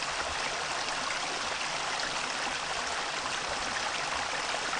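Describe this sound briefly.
Small shallow stream flowing over rocks.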